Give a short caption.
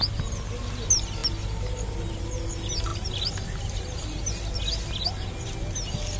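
Small birds chirping, a steady scatter of short high calls over faint outdoor background noise.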